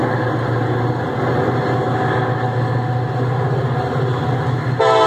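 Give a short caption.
Diesel locomotives hauling a loaded sand train run hard under load, a steady low engine drone growing slowly louder as they approach.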